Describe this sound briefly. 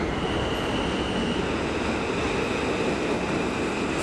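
R160 subway train running past on the far track, a loud steady rumble of steel wheels on rail.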